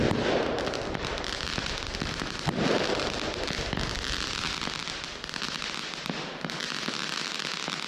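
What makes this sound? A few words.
fireworks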